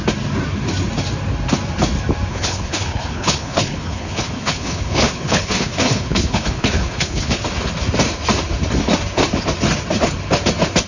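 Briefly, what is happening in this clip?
A passenger train's coach wheels running over the rails, heard from a window of the moving coach.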